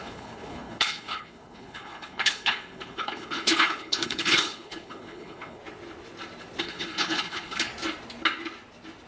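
Stainless steel bolts and handle parts clinking and rattling against a Weber Q1200 grill lid as the handle is fitted: a run of irregular sharp metallic clinks and taps.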